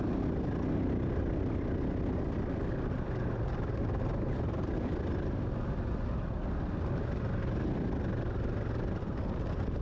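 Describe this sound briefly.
Dirt bike engine running hard through an enduro race course, revs rising and falling again and again.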